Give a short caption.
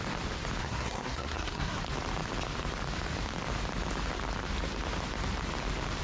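Heavy rain falling on an umbrella overhead: a dense, steady patter of drops.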